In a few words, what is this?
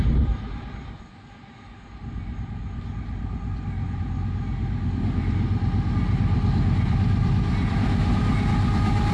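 freight train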